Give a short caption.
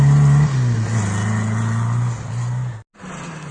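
Rally car engine at high revs as the car approaches and slides past.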